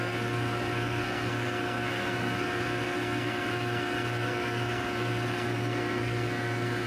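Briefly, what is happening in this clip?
Rubber-latex centrifuge machines running steadily: an even low hum with a set of steady higher tones above it.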